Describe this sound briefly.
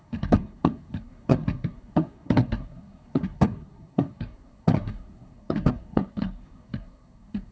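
Fireworks shells going off close to the launch site.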